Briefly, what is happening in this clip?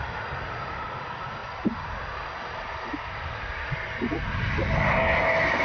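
Eurofighter Typhoon's twin EJ200 turbofan engines whining as the jet comes in on approach with its gear down.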